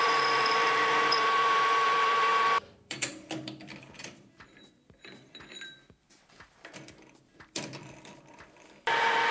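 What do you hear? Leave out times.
Metal lathe running with a steady hum and whine while turning a steel pin.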